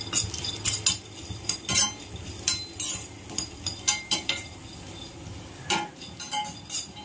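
A steel slotted spoon scraping and clinking against an iron kadai while peanuts are dry-roasted and stirred, the nuts rattling in the pan, in quick irregular strokes. The sound breaks off abruptly near the end.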